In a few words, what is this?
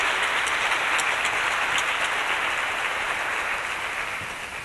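applause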